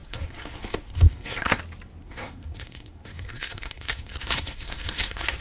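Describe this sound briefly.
Foil wrapper of an SPX hockey-card pack crinkling and tearing as it is opened by hand.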